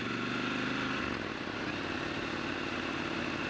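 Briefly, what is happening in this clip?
Triumph Scrambler 1200 XC's 1200 cc parallel-twin engine pulling away and accelerating through the gears, the revs rising and dropping back at each shift several times, with steadier cruising in between.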